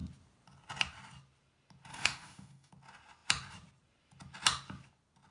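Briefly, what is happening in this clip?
Kitchen knife cutting through a solid bath bubble bar on a cutting board.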